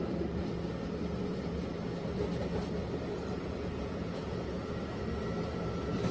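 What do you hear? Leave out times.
Kawasaki-built NYC subway car with Alstom OptONIX IGBT-VVVF traction inverters accelerating.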